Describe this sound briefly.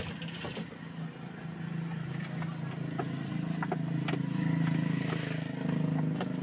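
Metal spoon clicking and scraping against a plastic basin as raw potato finger chips are stirred in thick batter.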